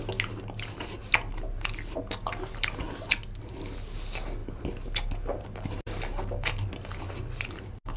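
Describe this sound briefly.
A person chewing and biting mutton curry and rice eaten by hand, with many small mouth clicks and smacks throughout, over a steady low hum.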